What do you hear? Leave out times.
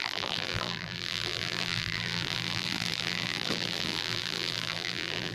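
Rustling and crackling of leafy branches being pushed and handled.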